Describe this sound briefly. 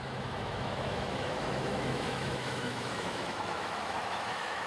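Class 66 diesel locomotive approaching and passing.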